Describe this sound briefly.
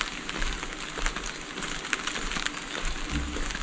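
Rain falling, its drops ticking irregularly, with the soft thud of footsteps at an unhurried walking pace.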